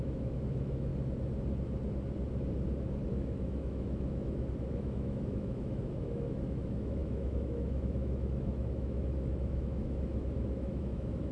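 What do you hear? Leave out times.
Steady low rumble, even in loudness, with faint humming tones that come and go.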